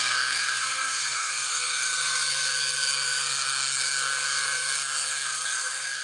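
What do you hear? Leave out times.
Angle grinder with a flap disc running steadily against a solid iron swing keel, grinding old paint, filler and rust down to bare metal. It makes a continuous high whine with a grinding rasp, with little change in speed.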